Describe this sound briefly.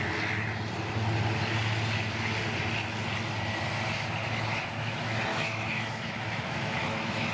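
Canadian Coast Guard hovercraft running steadily: the drone of its engines and ducted propellers over a broad rushing of air and spray as it crosses the river ice to break it up.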